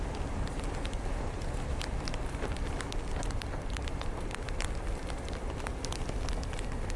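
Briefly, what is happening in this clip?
Electric unicycle tyre hissing over wet pavement and through water in stretches that come and go, over a steady low rumble.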